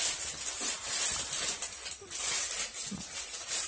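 Clear plastic bag rustling and crinkling faintly in short, irregular bursts as clothing is unwrapped from it.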